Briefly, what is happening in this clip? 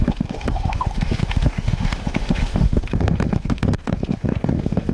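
Underwater sound picked up by a camera held below the surface over a coral reef: a steady low rush of moving water, peppered with many sharp crackling clicks.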